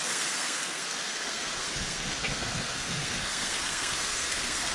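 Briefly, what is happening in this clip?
Small rocky stream rushing and tumbling over stones, a steady wash of water noise. A low rumble comes and goes underneath.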